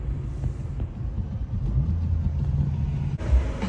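Low, steady road and engine rumble inside a moving car. A hiss joins about three and a half seconds in.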